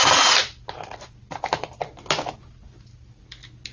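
Cordless drill-driver spinning briefly, for about half a second, as it drives out a screw from a battery module's orange cover. A few light clicks follow.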